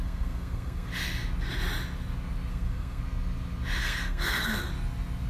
Sound effects > Human sounds and actions
Hush Rachel Orgasm
At first, it’s just my breath — shallow, uneven, slipping out in quiet gasps. My body responds faster than I expect. A shiver runs through me, and I feel my nipples tighten, hard and aching, brushed by the air and hyperaware of everything. The vibrator hums steadily between my legs, subtle but relentless. My thighs twitch. My hips tilt without thinking. A soft moan escapes — low at first, then rising as sensation builds. I can hear myself, the sound sharp and breathy, spilling out without control. The pressure grows, and so do the sounds — moans that stretch longer, broken by short, high cries as my body begins to pulse and tighten. My breathing is ragged now, chest heaving, nipples stiff and sensitive, every inch of me on edge. And then I’m gone. My back arches, the orgasm tearing through me, and the sound that comes out is raw — one long, unfiltered moan that trembles at the edges.